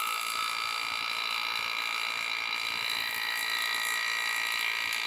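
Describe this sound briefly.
Pneumatic engraving handpiece running, its air-driven piston hammering a graver as it cuts a scroll line in a metal plate.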